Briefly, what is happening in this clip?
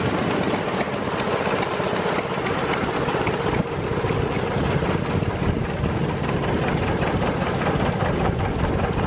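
Antique farm tractor engines running steadily as the tractors drive past one after another, among them a John Deere 70's two-cylinder engine.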